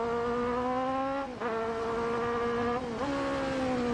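Kawasaki Z900 inline-four engine accelerating hard under the rider, changing up a gear twice, each change a short dip in the note, the note levelling off and easing slightly near the end.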